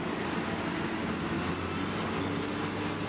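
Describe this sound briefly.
Diesel engines of a wheel loader and a loaded light dump truck running steadily as the loader's bucket pushes the bogged truck through deep mud.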